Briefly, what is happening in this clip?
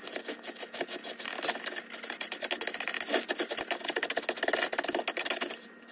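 Coarse dishwasher salt granules being scraped and poked through a plastic funnel into a dishwasher's salt reservoir with a utensil: gritty scraping with irregular sharp clicks and taps.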